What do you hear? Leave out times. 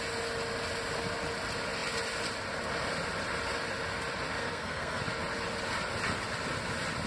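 MF 205 sugarcane harvester and its Massey Ferguson tractor running while cutting cane.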